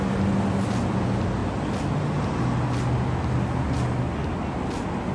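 Street traffic: a motor vehicle's engine running close by over steady road noise, its note dropping in steps.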